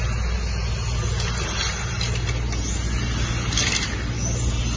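Radio-controlled drift cars running on a track: their motors give three rising whines as they speed up, over a steady low hum.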